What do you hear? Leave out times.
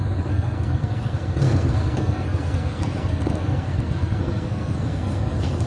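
A steady low rumble runs throughout, with a few clicks and light knocks of plastic as the old air filter is lifted out of the airbox.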